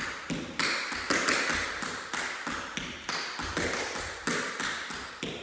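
Tap shoes' metal taps striking a hard studio floor in a steady rhythm, about three taps a second, echoing in the large room.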